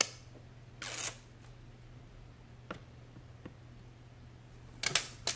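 Light clicks and taps from a replacement tablet touch-screen glass panel and a metal pry tool being handled on a desk. One sharp click comes early, a brief scraping rustle about half a second in, faint ticks in the middle, and a quick cluster of clicks near the end as the panel is laid down.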